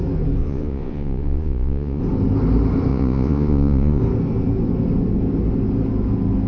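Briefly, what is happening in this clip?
Inside a Mercedes-Benz Citaro G C2 articulated city bus under way: steady engine and drivetrain rumble with road noise, the engine pitch shifting up and down a few times.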